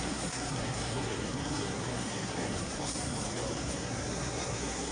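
Steady low rumble of outdoor street ambience, with a single sharp click about half a second in.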